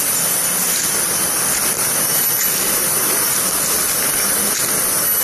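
Forest insects calling in a steady, high-pitched chorus, with a few short sharp clicks or snaps scattered through it.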